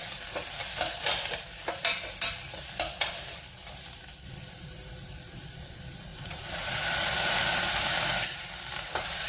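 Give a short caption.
Chopped onions sizzling steadily in hot oil in a stainless steel pan.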